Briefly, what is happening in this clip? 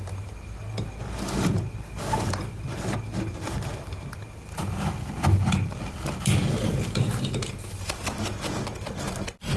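Kitchen knife sawing and scraping through watermelon rind and flesh on a plate, in irregular rasping strokes, with a couple of sharp knocks.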